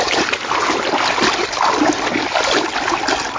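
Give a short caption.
Hand-held mesh scoop net being pushed and swept through shallow, muddy, weedy water by a wading person, with repeated irregular splashing and sloshing.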